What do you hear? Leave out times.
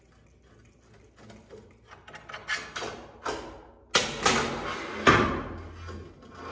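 Steel pieces clanking down onto a steel welding table, a string of about eight sharp clangs, each ringing on briefly, with softer knocks between them.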